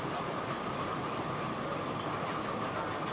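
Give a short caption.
Steam-powered line shafting and belt-driven machinery running.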